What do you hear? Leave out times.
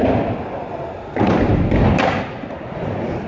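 Skateboard wheels rolling on a smooth concrete floor, broken by several hard thuds and clacks of the board.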